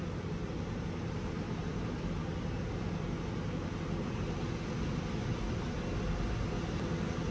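Tractor engine running steadily, a low even rumble with a constant hum, heard from inside the cab with the door open.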